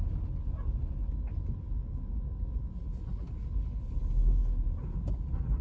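Car cabin noise while driving slowly: a steady low rumble of engine and tyres heard from inside the car, swelling briefly about four and a half seconds in.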